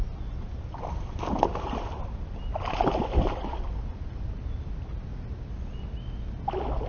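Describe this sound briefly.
A hooked bass splashing at the surface as it is reeled to the boat, in two bouts.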